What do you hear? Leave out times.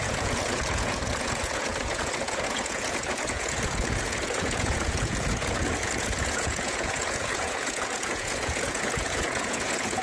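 Hail coming down hard, a dense, steady clatter of countless small hailstones striking hard surfaces.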